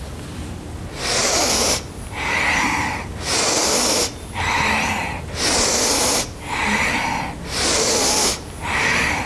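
A woman's paced, audible yoga breathing: inhaling as she leans back and exhaling as she folds forward over her legs, about one breath a second. It begins about a second in.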